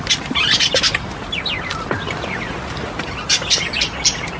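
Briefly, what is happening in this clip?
Small birds chirping in short, scattered calls.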